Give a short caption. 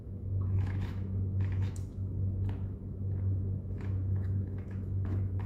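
Close-up sounds of a person eating: chewing, with scattered short clicks and scrapes of a utensil in a plastic food container, over a steady low hum.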